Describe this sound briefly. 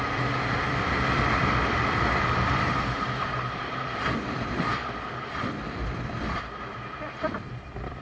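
A vehicle running at road speed, heard from a camera mounted on it: steady engine and road noise with wind on the microphone and a steady whine.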